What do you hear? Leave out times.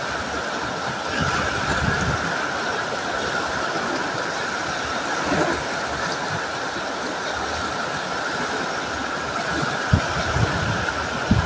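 Fast river water rushing steadily over rocks.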